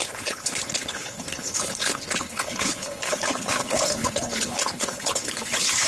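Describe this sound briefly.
Pigs eating soft, wet feed from a trough: a steady run of wet slurping and chewing clicks, with no squealing.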